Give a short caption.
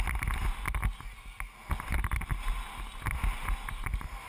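BMX bike racing down a start hill and around a dirt supercross track, heard from a camera on the handlebars: wind buffeting the microphone, with the rumble and rattle of the bike jolting over the dirt. The sound is loud and continuous, full of short knocks and gusts.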